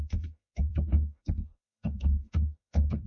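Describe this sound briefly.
Rapid dull knocking and tapping inside a wooden starling nest box, from European starlings pecking and scrabbling.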